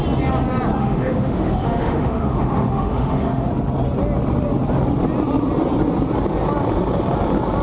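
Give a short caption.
Steady drone of a small high-wing jump plane's engine and propeller, heard from inside the cabin as it runs at power through takeoff and climb.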